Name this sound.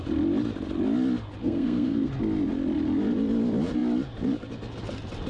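dirt bike engine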